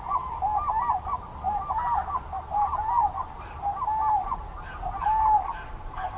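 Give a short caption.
A flock of common cranes calling, many overlapping trumpeting calls that each rise and fall.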